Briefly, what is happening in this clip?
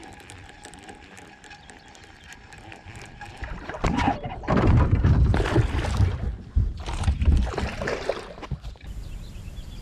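Baitcasting reel being cranked to retrieve a lure, a faint steady whir from its gears.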